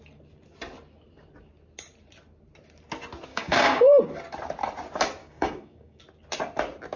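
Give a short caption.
Foil-lined lid of a takeout bowl crinkling as it is handled and pressed back down onto the bowl, after a few scattered light taps.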